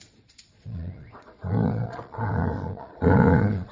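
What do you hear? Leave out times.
Basset hounds growling in play.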